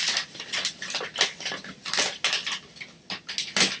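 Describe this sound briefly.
Origami paper crackling and rustling as it is folded and creased by hand, in quick irregular crinkles with brief pauses.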